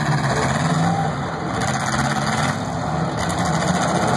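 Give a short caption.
Engines of several demolition derby cars running, a steady low drone.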